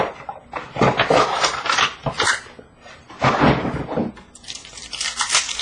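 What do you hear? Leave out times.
Hockey card box and packs being torn open by hand, with paper and cardboard tearing and wrappers crinkling in irregular bursts.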